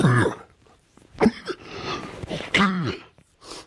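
A man coughing into his hand: four coughs about a second apart, the last one weaker.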